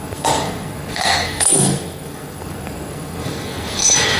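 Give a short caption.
Three sharp metal-on-metal knocks on a punch set down the barrel of a Heiniger Icon shearing handpiece, each ringing briefly, the third the loudest, driving the crankshaft out of the crankhead.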